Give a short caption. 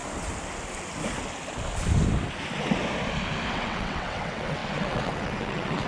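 Wind buffeting the microphone over the steady wash of open water.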